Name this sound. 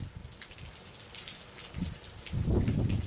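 rain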